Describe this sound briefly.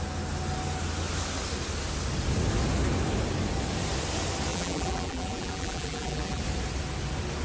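Seawater surging and sloshing across an enclosed ship's deck over a steady low rumble.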